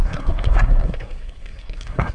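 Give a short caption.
Underwater gurgling of air bubbles, heard through a submerged camera, from air released to blow bubble rings. Bursts of bubbling come and go.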